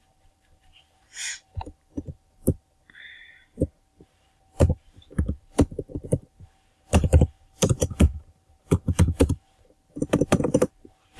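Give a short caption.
Computer keyboard typing in irregular bursts of key clicks and dull thumps, with pauses between the bursts. A faint steady high hum runs underneath.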